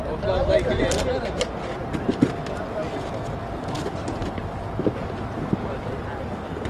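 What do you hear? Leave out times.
Open-air ambience at a tape-ball cricket game: distant voices of players over a low steady rumble, with a few short sharp knocks.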